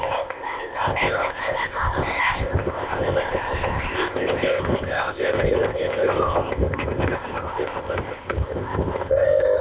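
Spectators shouting and cheering, many voices overlapping, with one loud shout close by near the end that falls in pitch.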